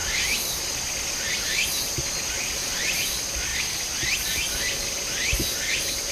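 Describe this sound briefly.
Insects chirping in a ripening rice paddy.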